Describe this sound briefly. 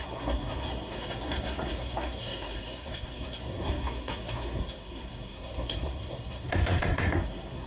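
Ground cassava leaves being scraped out of a plastic bowl into a cooking pot: faint scraping and light clicks.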